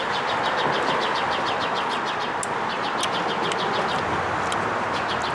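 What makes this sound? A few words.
birds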